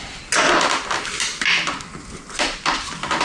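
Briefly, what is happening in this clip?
Irregular sharp clicks, taps and rustling of hands working on an Aprilia Tuono V4 motorcycle, handling its EVAP hoses and plastic clips.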